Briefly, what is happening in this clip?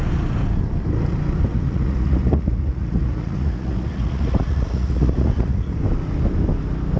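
Kymco Xciting 250 maxi-scooter's single-cylinder four-stroke engine running as it is ridden at low speed, heard from the rider's helmet camera with heavy wind buffeting on the microphone.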